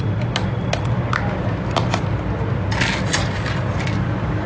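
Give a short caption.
Small repair tools clicking and tapping against a smartphone's parts.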